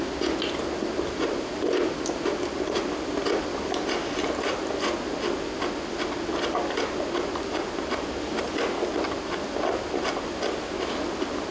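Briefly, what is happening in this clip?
Close-miked chewing of raw aloe vera leaf gel: irregular wet, crunchy mouth sounds and clicks.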